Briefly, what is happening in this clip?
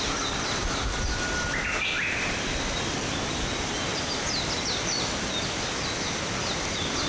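Forest ambience under a steady, even hiss, with songbirds singing.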